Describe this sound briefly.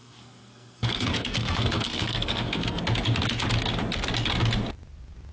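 Fast typing on a computer keyboard.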